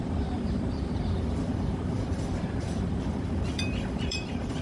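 Steady low outdoor rumble of urban background noise, with two light clinks a half-second apart a little past the middle.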